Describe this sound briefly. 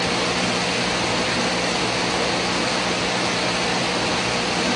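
Syringe assembly machinery running: a steady, even hiss with a faint low hum, unchanging, with no separate strokes or clicks.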